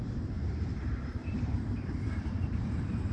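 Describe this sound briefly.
Double-stack intermodal well cars of a freight train rolling past, steel wheels on rail making a steady low rumble.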